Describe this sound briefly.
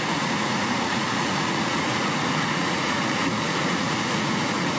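Rough sea surf: a continuous, steady rushing of breaking waves.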